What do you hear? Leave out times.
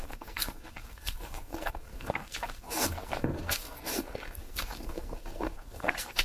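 Close-miked eating sounds: chewing and biting into food, a dense run of irregular short clicks and crackles.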